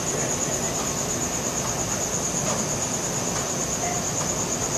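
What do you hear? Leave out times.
Crickets chirping in a steady, high-pitched continuous trill.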